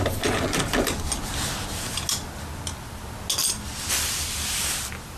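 Small metallic clicks and rattles of Cleco sheet-metal fasteners being handled and set along the radiator aluminum panel's flange, with a sharp single click about two seconds in and a soft hiss for about a second near the end.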